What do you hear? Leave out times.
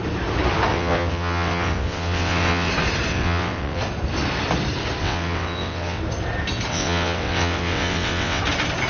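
Freight train of loaded open hopper cars rolling past at close range: steady rumble of steel wheels on rail, with repeated clacks as wheels cross rail joints and a few brief high wheel squeals.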